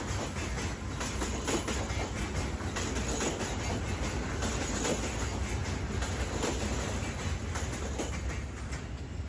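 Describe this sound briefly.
R179 subway train running along the platform, its steel wheels clacking over rail joints.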